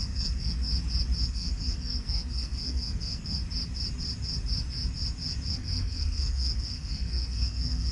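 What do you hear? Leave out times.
Crickets trilling in a steady, high, evenly pulsing night chorus over a low rumble.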